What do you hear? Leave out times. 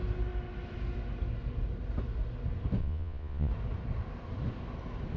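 Passenger train coach running along the track, heard by an open window: a steady rumble of wheels on rail mixed with rushing air, and a few light knocks of the wheels over the rail joints.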